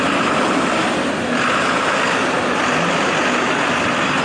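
Mack concrete mixer truck's diesel engine running as the truck moves along the street, a loud, steady wash of engine and road noise.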